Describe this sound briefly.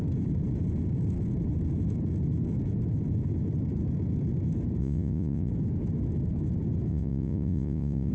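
Cabin noise of an Airbus A330-300 with Rolls-Royce Trent 700 engines as it moves along a wet runway toward takeoff. It is a loud, steady low rumble.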